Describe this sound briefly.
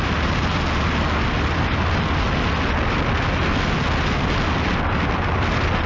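Wind rushing and buffeting over the microphone of a camera mounted on a moving motorcycle, over the steady low hum of the motorcycle's engine at cruising speed.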